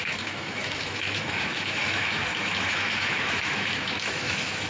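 Heavy rain falling steadily, with a few sharper drop ticks now and then.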